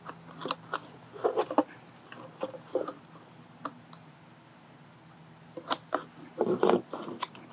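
Thin plastic water bottle crinkling and crackling in the hands, with scattered sharp clicks, as it is squeezed and handled while a cord is tied through holes in it; the crackling comes in denser bunches about one and a half seconds in and again near the end.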